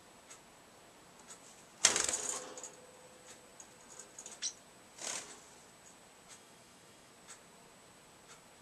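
Parrotlet scrambling on the wire cage: a loud metallic rattle about one and a half seconds in with a brief ring, scrabbling clicks, and a shorter rattle about halfway through. A faint tick about once a second continues underneath.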